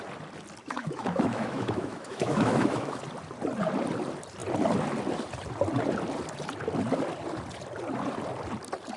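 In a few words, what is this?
kayak paddle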